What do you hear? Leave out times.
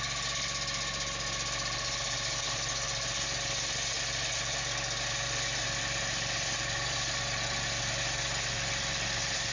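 Ingersoll garden tractor's engine running steadily under load, driving a front-mounted snowblower, with a continuous hiss of thrown snow over the engine hum.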